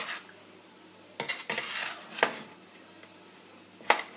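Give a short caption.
Metal serving spoon clinking and scraping against a stainless steel baking tray and a ceramic plate while baked pasta is dished up, in several short bursts of clatter.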